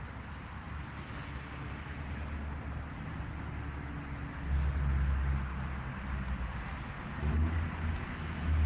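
A cricket chirping steadily, about two to three short chirps a second, over a low rumble that swells a few times, around four and a half and seven and a half seconds in.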